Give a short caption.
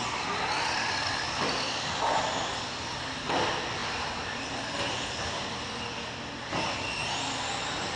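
Electric radio-controlled cars running on an indoor track, their motors whining higher and lower with the throttle.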